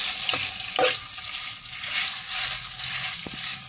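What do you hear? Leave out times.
Boiled instant noodles sizzling in fried masala as a metal spatula stirs and scrapes them around the frying pan.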